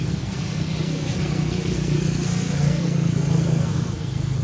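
A motor vehicle's engine running nearby, a steady low hum that grows louder about three seconds in and then eases off.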